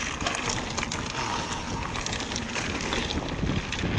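Mountain bike riding along a forest singletrack: steady tyre and trail rumble with scattered small clicks and rattles, and wind rushing over the action-camera microphone.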